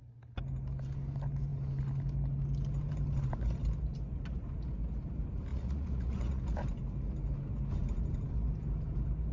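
A pickup truck driving along a frozen ice road, heard from inside the cab: a steady low rumble of engine and tyres that starts abruptly about half a second in, with a few light knocks.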